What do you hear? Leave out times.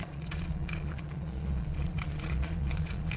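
Clear plastic shopping bag being handled and opened to get at a phone box, crinkling with many irregular sharp ticks. Under it runs a steady low machine hum.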